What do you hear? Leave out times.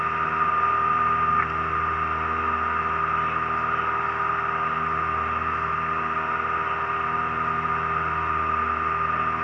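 Piper Turbo Aztec's twin turbocharged Lycoming six-cylinder engines and propellers droning steadily in cruise descent, heard inside the cockpit, with a strong high steady tone over the engine hum and airflow hiss.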